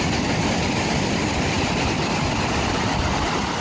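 Ocean surf breaking on a sandy beach: a steady rush of noise with an uneven low rumble underneath.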